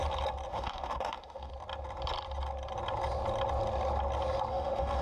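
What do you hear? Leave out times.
A ride along a bumpy dirt trail: a steady hum with wind rumbling on the microphone and scattered knocks and rattles from the bumps.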